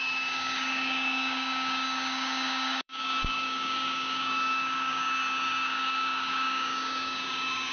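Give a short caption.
Handheld electric hair dryer running steadily, blowing on a wet cat to dry its fur, a steady rush of air with a motor hum and a high whine. It starts abruptly.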